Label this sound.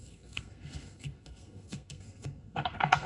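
meat grinder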